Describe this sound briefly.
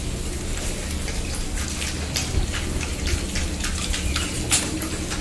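Two dogs eating wet food of meat boiled with vegetables from steel bowls: irregular wet lapping, chewing and licking clicks.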